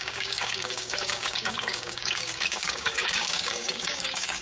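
Egg frying in hot oil in a cast-iron skillet: a steady crackling sizzle, with a metal spatula scraping on the pan as it is worked under the egg.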